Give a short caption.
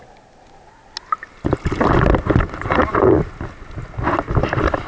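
Water splashing and sloshing against an action camera at the surface of shallow sea water.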